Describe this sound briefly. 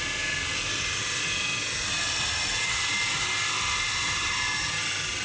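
Belt grinder running and grinding steel: a steady whine over a continuous hiss.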